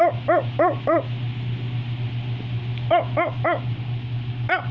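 Short, pitched barks in three quick runs: four, then three, then two, over a steady low hum.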